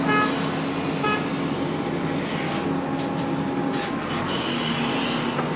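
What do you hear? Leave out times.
JCB backhoe loader's diesel engine running steadily under load as the backhoe digs and lifts soil, heard from the cab.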